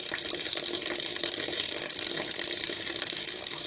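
Hot water from a solar batch water heater running steadily out of its outlet tap, splashing over a thermometer probe held in the stream.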